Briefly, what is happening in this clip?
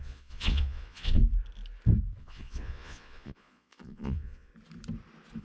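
Wooden boards knocking and thudding against floor joists as they are handled into place.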